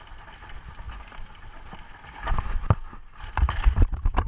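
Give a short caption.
Mountain bike rolling fast down a rough dirt trail, the on-bike camera picking up steady rattling and rolling noise.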